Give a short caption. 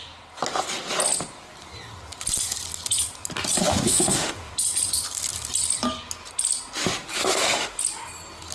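Handfuls of sandy soil mix scooped from a plastic tub, poured and rubbed into a terracotta pot, in a series of gritty swishes. Metal and glass bangles on the wrists clink with each movement.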